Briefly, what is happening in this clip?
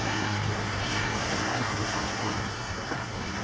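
Small waves washing onto a pebbly beach as a steady wash, with wind buffeting the microphone at times.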